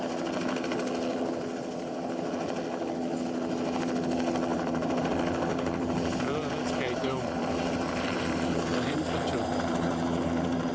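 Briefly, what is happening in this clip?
Two-bladed light turbine helicopter running steadily at low altitude, a constant deep rotor and turbine drone.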